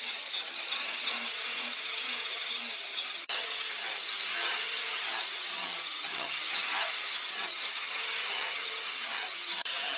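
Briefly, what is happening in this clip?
Electric angle grinder with a rubber backing pad sanding a wooden knife handle. The motor whine sags and recovers over and over as the pad is pressed into the wood and eased off.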